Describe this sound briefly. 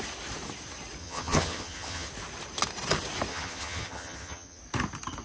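Eggplant leaves and stems rustling as eggplants are picked by hand, with light footsteps on garden soil. Scattered sharp clicks and snaps stand out.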